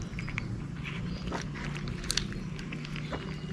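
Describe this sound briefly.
Two cats chewing dry kibble: a steady, irregular stream of crisp crunches as they eat from their bowls.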